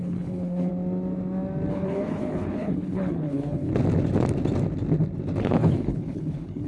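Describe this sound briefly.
Honda Civic folkrace car's engine heard from inside the bare, caged cabin, running hard as the car races.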